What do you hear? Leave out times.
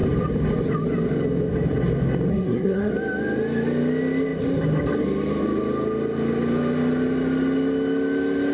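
Race truck engine running at racing speed.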